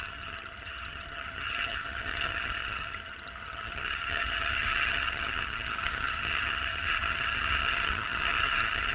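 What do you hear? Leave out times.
Rush of air over a helmet-mounted camera's microphone and the scraping hiss of edges sliding on firm, hard-packed piste during a downhill run.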